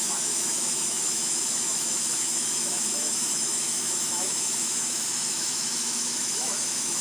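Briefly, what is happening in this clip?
Steady outdoor forest ambience.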